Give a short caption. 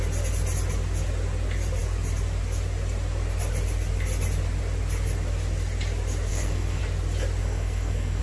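Pencil scratching on sketchbook paper in short, irregular strokes, faint, over a low steady hum.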